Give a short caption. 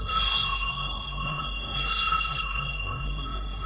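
Altar bell rung at the elevation of the consecrated host.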